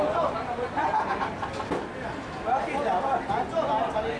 Zhongzheng N. Rd., Sanchong Dist., New Taipei City - Next market
Fruits and vegetables wholesale market
Sony Hi-MD MZ-RH1 +Sony ECM-MS907